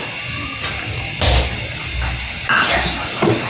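A utensil knocking against a metal cooking pot as garlic-ginger paste is added to onions browned in ghee: two sharp knocks, the louder one near the middle, then a lighter tap.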